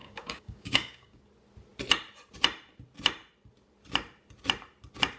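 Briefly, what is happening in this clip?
Knife knocking on a cutting board during kitchen prep.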